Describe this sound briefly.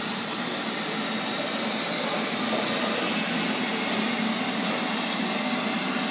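Neato XV-25 robot vacuum running steadily: a constant motor hum with an airy hiss.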